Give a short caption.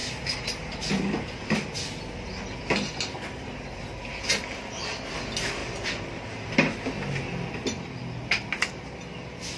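Metal clinks and knocks, scattered and uneven, from metal parts and tools in an exhaust-fabrication workshop, over a steady hum with a faint steady tone.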